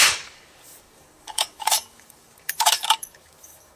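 A single suppressed rifle-cartridge shot from a 375 Raptor pistol fitted with an AB Suppressors Raptor titanium suppressor, firing a supersonic 270-grain soft point: a sharp crack that dies away in under half a second, with echo off the hills. About one and a half and again about three seconds in come two short runs of metallic clicks and clinks.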